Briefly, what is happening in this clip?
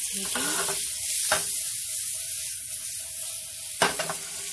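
Butter sizzling as it melts and foams in a hot nonstick frying pan.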